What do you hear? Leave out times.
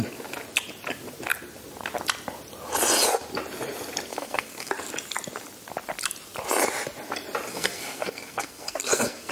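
Close-miked chewing and lip-smacking of a man eating braised pork knuckle with rice: a steady run of short mouth clicks.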